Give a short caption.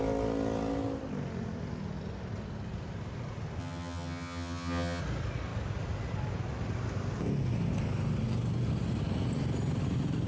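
City street traffic: cars and motorcycles running past.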